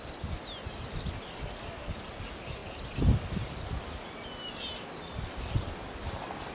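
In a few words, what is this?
outdoor ambience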